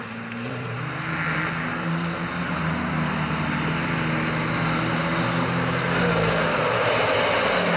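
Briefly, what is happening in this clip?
Off-road rally cars driven flat out on a dirt stage, one after another. The engines rev hard, rising and falling in pitch through gear changes and lifts, while the tyres throw dirt and gravel.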